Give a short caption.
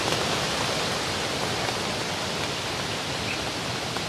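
Steady outdoor hiss of a breeze through the lakeside leaves and over the water, with a few faint ticks.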